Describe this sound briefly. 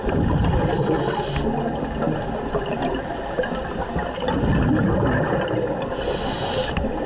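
A scuba diver breathing underwater through a regulator.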